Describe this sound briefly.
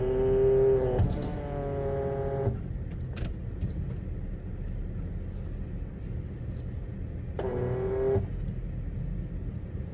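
Ford F-350 tow truck's engine running steadily, heard from inside the cab.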